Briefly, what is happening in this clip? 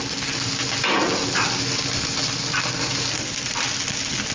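Pork sizzling and crackling on a hardwood-charcoal barbecue grill, fat spitting over open flames, with scattered sharp clicks and knocks throughout.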